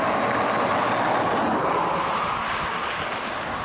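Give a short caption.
Wind buffeting the camera microphone.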